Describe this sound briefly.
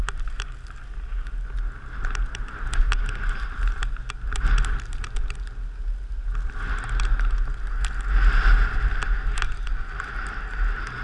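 Wind buffeting a helmet-mounted camera's microphone as a rider slides down a snow slope, with a steady hiss of snow under the rider and scattered small clicks and knocks.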